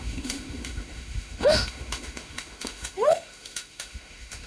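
Two short animal cries, each sliding quickly in pitch; the first, about one and a half seconds in, is the louder, and the second follows about a second and a half later.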